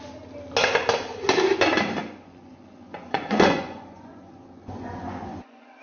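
Aluminium cookware clattering as an aluminium lid is set on an aluminium karahi of simmering chicken and tomatoes: several sharp metal clanks with a short ring in the first half, one more clank, then quieter cooking sounds.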